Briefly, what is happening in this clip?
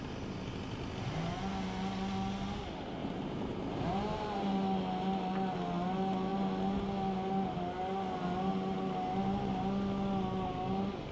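An engine running steadily.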